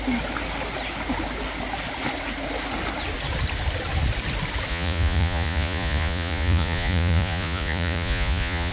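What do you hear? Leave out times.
Outdoor forest ambience of running stream water with a steady high whine.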